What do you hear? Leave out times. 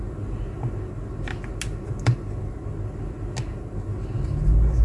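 Thin metal pry blade working into the seam between a tablet's back cover and frame, making scattered small clicks and ticks.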